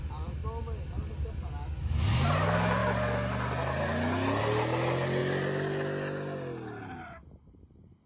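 Chevrolet S10 pickup's engine idling, then revving hard from about two seconds in as the rear tires spin and smoke in a burnout. The engine note climbs steadily as the truck pulls away, then fades near the end.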